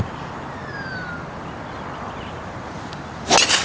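A golf driver striking a teed-up ball: one sharp crack about three and a half seconds in, over a low, steady outdoor background.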